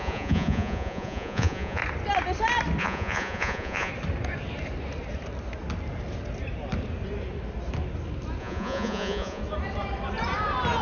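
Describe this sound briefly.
Basketball play on a hardwood court.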